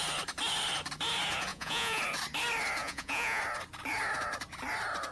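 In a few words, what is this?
waterhen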